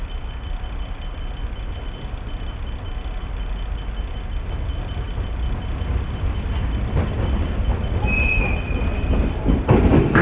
Severodvinsk, Russia - railway crossing
Railway crossing.
Железнодорожный переезд, предупреждающий сигнал и проезд поезда.
Severodvinsk, Arkhangelsk Oblast, Russia, 6 January 2013, ~16:00